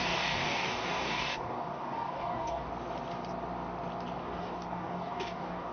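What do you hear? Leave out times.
Airbrush spraying paint onto a fishing lure: three short bursts of hissing air.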